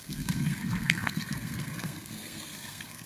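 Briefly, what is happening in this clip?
Scuba diver breathing through a demand regulator underwater.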